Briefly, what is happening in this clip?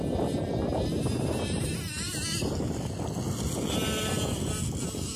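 Traxxas T-Maxx RC monster truck's .15 nitro engine revving, a buzzing whine that rises and falls in pitch, under a loud low rumbling noise.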